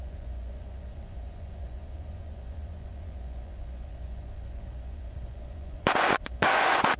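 Steady low drone of a single-engine propeller plane's engine heard through the cockpit headset intercom. About five and a half seconds in, several loud, broken bursts of radio noise cut in.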